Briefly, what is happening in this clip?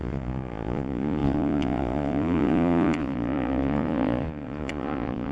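Bell 407 helicopter flying by, its four-blade main rotor and single turbine engine making a steady tonal hum as it approaches. The sound grows louder and rougher as the helicopter passes close overhead.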